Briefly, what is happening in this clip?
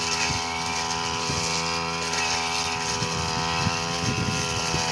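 Brush cutter engine running steadily as it cuts rice stalks, its pitch wavering slightly up and down.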